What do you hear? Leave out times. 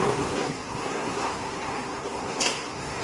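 Water from a hose spraying onto a tarpaulin curtain.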